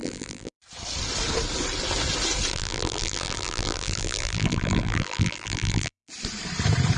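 Water pouring, trickling and splashing as chopped yam and taro pieces are washed by hand in a vessel.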